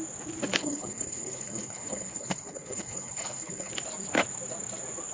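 Steady, high-pitched chirring of a cricket, with a faint click of handling about half a second in and a louder short knock about four seconds in.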